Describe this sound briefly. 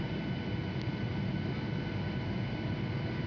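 Jet airliner cabin noise over the wing: steady engine whine and rushing air on final approach.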